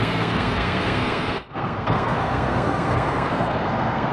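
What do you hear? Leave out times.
City buses driving past at close range, a steady rumble of engines and tyres.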